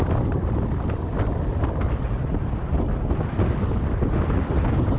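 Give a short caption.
Wind blowing across the microphone on a beach: a loud, steady low rumble with a fainter hiss above it.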